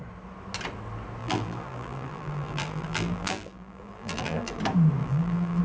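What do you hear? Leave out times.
Sharp metal clicks and clinks of a hand tool, pliers, working against the steel hub and bearing of a VW bus rear reduction gearbox. The clicks come irregularly, about a dozen in all.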